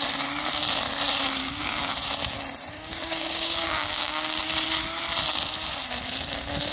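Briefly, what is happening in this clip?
Parkside PRT 550 A3 electric string trimmer running and cutting grass: its 550 W motor whines steadily, the pitch dipping briefly again and again as the spinning line bites into tall grass, over a hiss of line striking the grass.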